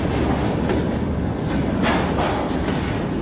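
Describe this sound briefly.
Freight train of open-top gondola wagons rolling past, steel wheels clacking over rail joints over a continuous rumble.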